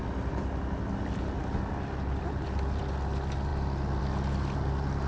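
Boat engine running steadily at low speed, a low hum that grows a little louder about one and a half seconds in.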